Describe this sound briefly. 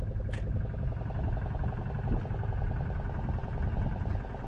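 Boat engine running steadily at a constant pitch.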